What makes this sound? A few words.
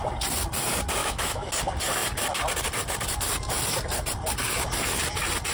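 aerosol spray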